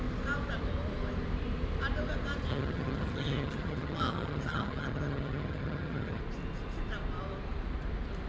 和平公園, 空軍十四村 Hsinchu City - in the Park
in the Park, traffic sound, Birds sound, Old community after demolition into a park, Binaural recordings, Sony PCM D100+ Soundman OKM II
21 September 2017, 07:47